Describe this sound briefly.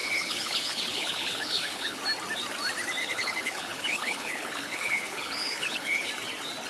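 Steady rush of a waterfall with wild birds calling over it.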